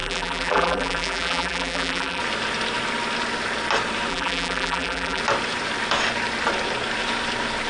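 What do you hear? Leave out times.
Spicy seafood sauce sizzling and bubbling in a pot on the stove over raised heat.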